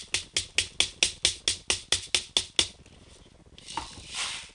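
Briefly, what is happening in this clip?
Gravel and sand being shaken through a gold-classifier screen over a bucket.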